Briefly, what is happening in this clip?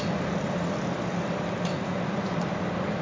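Steady low mechanical hum of urban background noise, like a running engine or machinery.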